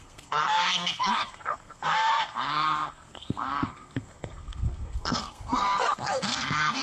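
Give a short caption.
A flock of domestic geese honking.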